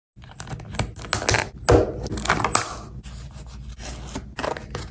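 Small printed paper pouch of toy packaging being pinched open by fingertips: close crinkling and rustling with a series of sharp little snaps and clicks, loudest in the first half, softer near the end.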